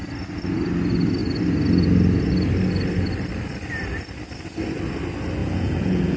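Distant Norfolk Southern diesel-electric locomotives approaching without cars, their engines a low, steady rumble that swells and eases and swells again.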